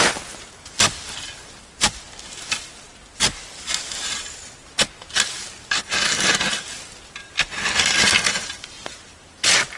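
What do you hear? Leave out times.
Shovel digging into leaf-covered forest soil.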